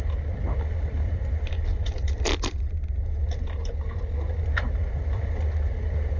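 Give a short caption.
Riding noise from a camera on a moving bicycle: a steady low rumble of wind and road vibration on the microphone, with scattered light clicks and rattles from the bike.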